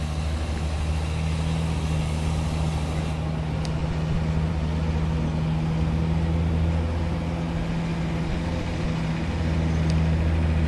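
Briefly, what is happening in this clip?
A large engine runs steadily, making a low, even drone that does not change for the whole stretch.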